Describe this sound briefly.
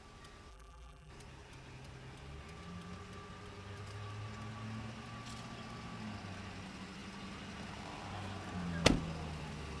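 A low steady hum with faint regular ticking.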